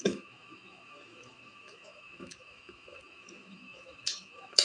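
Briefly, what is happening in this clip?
Close-up eating sounds: wet chewing and mouth smacks, with squelching as fingers mix rice and curry on a steel plate.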